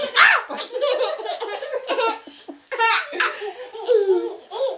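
Toddlers laughing in repeated bursts of high-pitched giggles.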